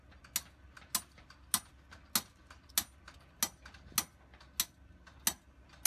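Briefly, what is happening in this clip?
Crawler crane's diesel engine idling steadily with a low rumble, with scattered light clicks.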